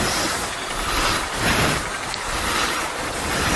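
A steady, fairly quiet rushing noise with no distinct events, like outdoor street background and wind on the microphone.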